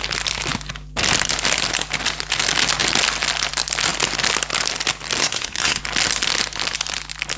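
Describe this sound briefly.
Crinkling of a plastic blind bag handled in the hands.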